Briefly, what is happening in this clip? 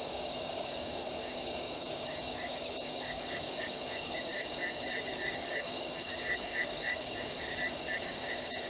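Night insect chorus: crickets trilling steadily and high-pitched.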